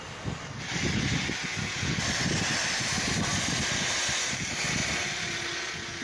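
Stick (arc) welding on steel: the arc hisses and crackles steadily, coming in about a second in and tapering off near the end, over an irregular low rumble.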